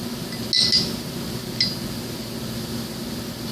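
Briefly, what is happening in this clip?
Metal parts of a single-spring mechanical seal (sleeve, spring and seal rings) clinking and tapping against each other as they are handled and fitted together by hand: scattered sharp clinks with a short ring.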